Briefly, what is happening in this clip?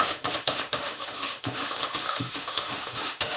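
Wire whisk beating thin pancake batter in a bowl: a fast, continuous run of clicks and scrapes as the wires knock against the bowl wall.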